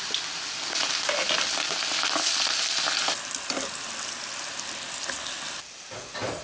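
Flour-coated chicken skins deep-frying in a pot of hot oil, sizzling and crackling with many small pops as tongs stir the pieces. The frying sound drops away about six seconds in.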